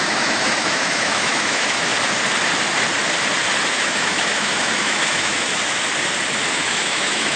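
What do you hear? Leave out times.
Small waterfall pouring over rocks, its water rushing steadily and loudly.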